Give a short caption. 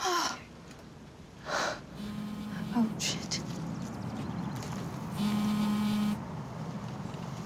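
Zipper of a handbag being opened and its contents rustled.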